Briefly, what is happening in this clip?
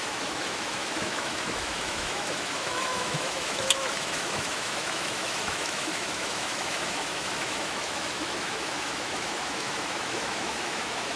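Water of a rocky stream spilling over a small waterfall into a pool: a steady rushing.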